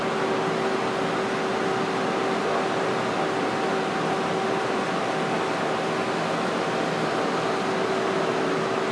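Hardinge Quest CNC lathe powered up and idling: a steady fan-like drone with a constant whine on top. A fainter, higher whine drops out about seven and a half seconds in.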